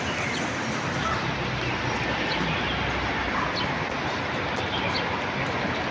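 Steady outdoor background noise of an open urban terrace, with two sharp clicks a little over halfway through, less than a second apart.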